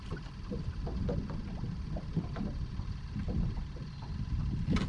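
Water lapping and slapping against the hull of a small fishing boat, over a low rumble of wind on the microphone, with scattered small splashes and ticks; one sharper click about five seconds in.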